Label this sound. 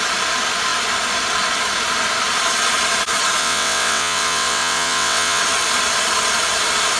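gas torch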